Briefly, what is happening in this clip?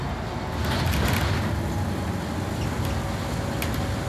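Engine and road noise heard from inside a moving bus, a steady rumble.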